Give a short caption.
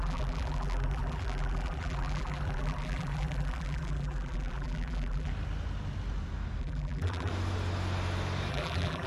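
Engines of vintage farm tractors passing one after another along a road, a continuous low engine hum.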